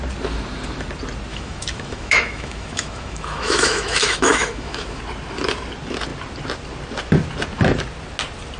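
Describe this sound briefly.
Close-miked biting and chewing of crunchy sour green mango dipped in chili sauce.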